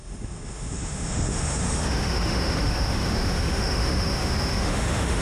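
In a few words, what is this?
whitewater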